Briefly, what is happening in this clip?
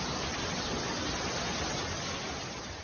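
Floodwater rushing in a fast torrent along a street.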